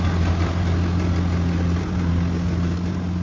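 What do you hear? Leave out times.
Kubota rice combine harvester's engine running steadily with a constant hum and the rattle of its cutting and threshing gear while harvesting rice.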